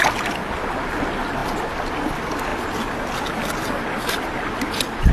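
River water running steadily, with a few light clicks and a short low thump near the end.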